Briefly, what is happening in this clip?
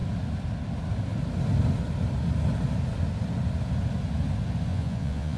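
Lone Star Geyser erupting: a steady, unbroken rush of water and steam jetting from its cone.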